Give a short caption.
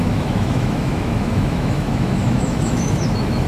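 Steady low drone of brewery plant noise.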